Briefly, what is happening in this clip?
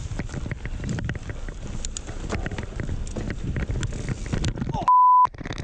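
Mountain bike rolling fast over a dirt trail, with wind buffeting the microphone and the bike rattling and clicking over bumps.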